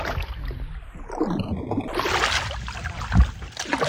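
Shallow water splashing and sloshing as a hand sweeps through it, with a single dull thump about three and a half seconds in.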